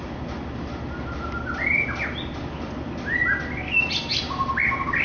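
White-rumped shama singing: two short phrases of clear whistled notes with quick upward and downward slides, the second phrase longer and louder.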